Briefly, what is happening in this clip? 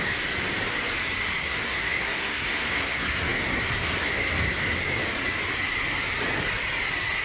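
Self-serve car wash high-pressure wand spraying water onto a car's body and glass: a steady, unbroken hiss of the jet with a high edge to it.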